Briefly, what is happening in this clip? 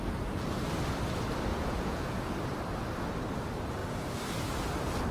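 Heavy surf.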